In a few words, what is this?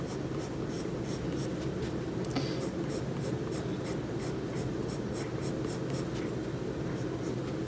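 colored pencil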